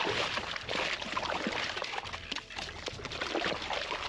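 Water sloshing and splashing in an ice-fishing hole as a hooked rainbow trout is fought at the hole, with many sharp irregular clicks.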